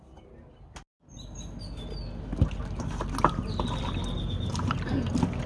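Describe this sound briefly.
Rural outdoor background with birds chirping and scattered knocks and clicks.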